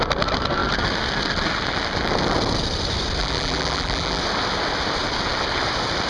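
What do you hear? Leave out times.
Wind rushing over the microphone of a camera carried on a paraglider in flight.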